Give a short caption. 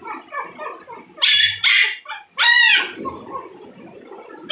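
Shih Tzu puppies yipping and barking in short, high-pitched calls.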